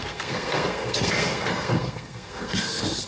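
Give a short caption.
Irregular rustling and scraping of handling and movement.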